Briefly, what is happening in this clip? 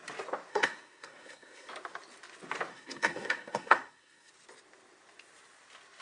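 Scattered clicks, knocks and light rattles of cables and fittings being handled at an electrical meter and fuse panel.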